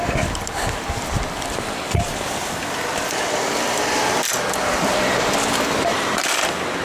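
Handheld camera handling noise while walking, with scattered knocks, one sharp thump about two seconds in, and two short bursts of rustling noise near the end.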